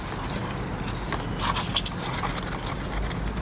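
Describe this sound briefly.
A folded paper leaflet rustling and crackling in a few short bursts as it is unfolded by hand, over a steady low background hum.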